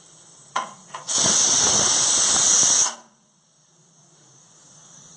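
Aluminium pressure cooker releasing steam through its weight valve: a loud hiss starts about one and a half seconds in, after a couple of faint clicks, and cuts off sharply under two seconds later. The cooker is at pressure with rice inside that is nearly cooked.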